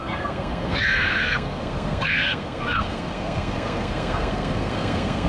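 Ocean surf washing in over the shallows, with wind rumbling on the microphone. Two brief hissing bursts come about half a second in and again about two seconds in.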